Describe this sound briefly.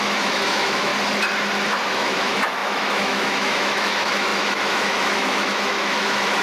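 Loud steady shop-floor machinery noise in an induction-furnace plant: a continuous low electrical hum over a dense roar.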